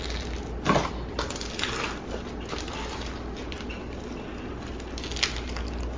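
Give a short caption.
Hands squeezing and kneading thick, bubbly sugar-scrub slime in plastic tubs, giving irregular crackles and pops, with a steady low hum underneath.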